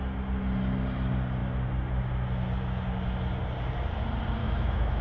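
A steady low engine-like drone with a few held tones and an even hiss behind it, without breaks.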